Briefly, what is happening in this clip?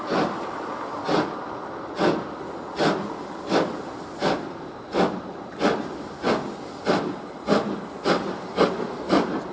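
LMS Black 5 two-cylinder 4-6-0 steam locomotive pulling away from a stand.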